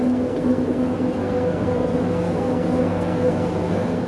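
Steady drone inside a tour bus with its engine running: an even hum with a constant low tone.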